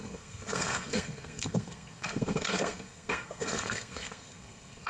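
Hoes chopping into and scraping through stony earth, a series of irregular strikes about every half second to a second, with a quieter gap near the end.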